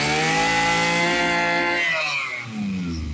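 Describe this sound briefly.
Maruyama BIG M KC20NX 20cc two-stroke brush cutter engine idling.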